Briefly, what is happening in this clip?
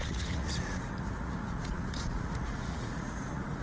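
Steady wind and water noise around a kayak.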